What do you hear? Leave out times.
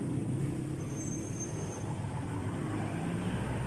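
Street traffic: cars, trucks and motorcycles passing close by, engines running with road noise.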